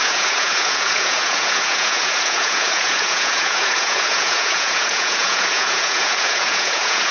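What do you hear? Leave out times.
Small rocky stream running over boulders and splashing down little cascades: a steady rush of water.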